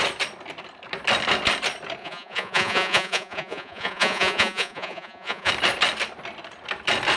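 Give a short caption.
Automatic wire buckle-making machine running.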